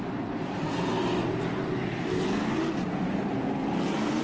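Stock-car race engines running on the track during warm-up laps, the engine pitch rising and falling as the cars accelerate and ease off.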